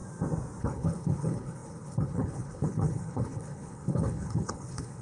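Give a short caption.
Fireworks display.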